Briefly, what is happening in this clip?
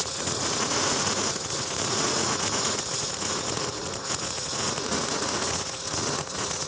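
E6010 stick-welding arc on DC positive running a vertical-up root pass: a steady, crackling hiss with brief dips in level now and then. It is the roar of the arc ripping out the back of the joint, the sign of a keyhole burning through for full root penetration.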